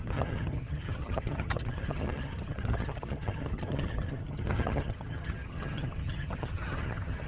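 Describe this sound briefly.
Mountain bike ridden down a rough dirt trail: wind buffeting the camera microphone in a steady low rumble, with the bike's chain and frame rattling in many sharp clicks over the bumps.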